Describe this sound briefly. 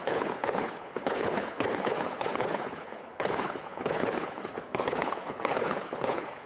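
Aerial fireworks display going off in quick succession: a dense, near-continuous run of sharp bangs and crackling with no pause.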